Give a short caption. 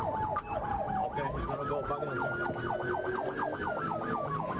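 Police car siren sounding two tones at once.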